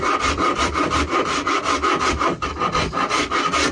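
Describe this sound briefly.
Triton oscillating spindle sander with a sanding-belt attachment, running with a wooden guitar body pressed against the belt; its motor hum dips and recovers in pitch as the wood is worked.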